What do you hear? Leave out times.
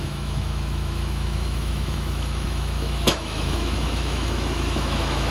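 Engine of a SCAG V-Ride II stand-on mower carrying a V-plow, running steadily as the machine drives across the lot.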